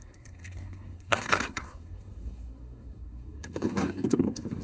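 Small die-cast toy cars and plastic ball-pit balls rattling and clinking against each other as a hand rummages among them. The rattling comes in two louder bursts, about one and a half seconds in and again near the end.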